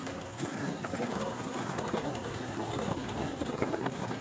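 Bell UH-1 "Huey" helicopter in flight, its two-blade main rotor and turbine running steadily.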